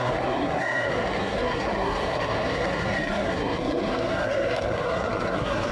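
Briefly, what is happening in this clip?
Race truck's engine at racing speed, heard from inside the cab.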